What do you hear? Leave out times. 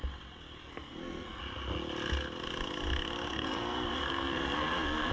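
Dirt bike engine revving up and falling back over and over as the bike is ridden hard around a motocross track, with heavy wind rumble on the helmet-camera microphone.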